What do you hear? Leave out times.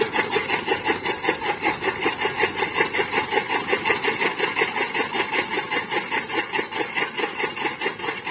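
Old camel-driven chaff cutter running, its blade wheel and drive clacking in a fast, even rhythm as green fodder is chopped.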